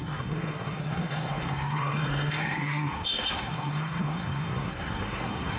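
A motor vehicle's engine running with a steady low hum, and a whine that rises smoothly in pitch over about two seconds as it speeds up. A brief high beep comes about three seconds in.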